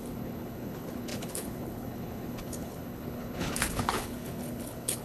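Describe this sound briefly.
Small clicks and rustles of kittens playing with a string toy around a plastic laundry basket.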